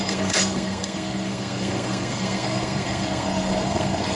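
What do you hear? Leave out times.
Small fan motor of a mini evaporative air cooler running with a steady hum.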